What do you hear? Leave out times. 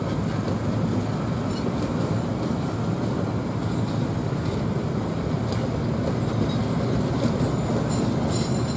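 Passenger coaches of the Krakatau train rolling past on the rails. The steady rumble of the wheels is broken by many short clacks.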